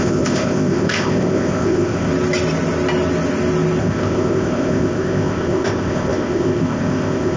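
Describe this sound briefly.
A metal spatula scraping and tapping in a stainless-steel wok as vegetables are stir-fried, with scattered clicks and knocks over a steady low hum.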